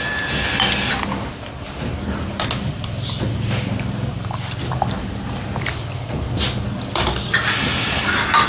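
Metal ladle stirring soup in an aluminium pot, knocking against the pot's side in a few sharp clinks, with softer scraping and swishing between them.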